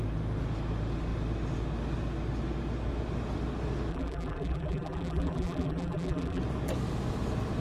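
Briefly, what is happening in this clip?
Renault Clio engine running steadily with tyre and road noise, heard from inside the cabin while driving.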